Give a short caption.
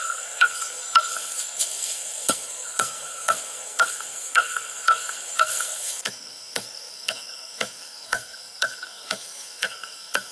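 Dry straw being chopped with a blade.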